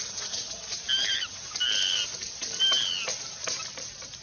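Three short, high-pitched animal squeaks about a second apart, each falling slightly at the end, over a steady hiss.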